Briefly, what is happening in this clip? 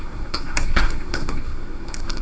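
Typing on a computer keyboard.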